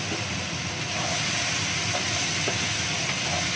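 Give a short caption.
Chicken feet sizzling in hot oil and fried spice paste in a wok.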